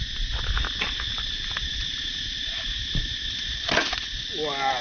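A knife cutting into a whole watermelon, with small cracking clicks and one loud, sharp crack about three and a half seconds in as the rind splits open. Insects drone steadily in the background.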